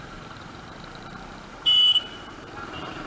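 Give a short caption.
Steady traffic and riding noise at a busy road junction.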